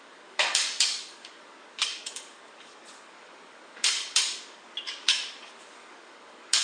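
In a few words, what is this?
torque wrench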